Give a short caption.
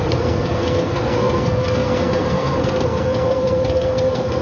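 Cab noise of an FS E.656 electric locomotive running at speed, with a steady whine that rises slightly in pitch. An oncoming passenger train rushes past on the next track.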